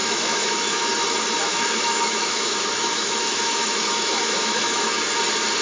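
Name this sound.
steam locomotive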